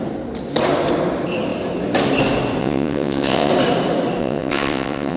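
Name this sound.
badminton racket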